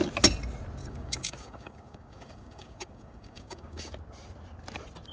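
Light clicks and taps of hoses and metal hose clamps being handled and fitted in an engine bay: two sharper clicks right at the start, then scattered faint ticks.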